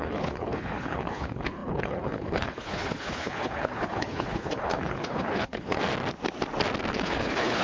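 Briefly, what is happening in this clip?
Loud, steady wind rush over a wrist-mounted camera's microphone during a tandem skydive freefall.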